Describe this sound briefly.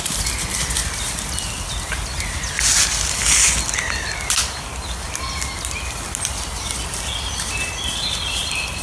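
Outdoor ambience: a steady low rumble of wind on the microphone.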